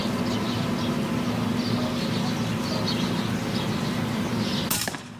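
A single sharp shot about four and a half seconds in from a suppressed .22 FX Wildcat BT PCP air rifle firing a slug. Underneath are faint bird chirps and a steady low hum.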